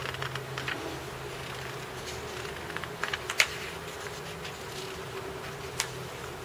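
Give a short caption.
Paper pages of a bound sketchbook being handled and turned: scattered soft rustles and crisp crackles.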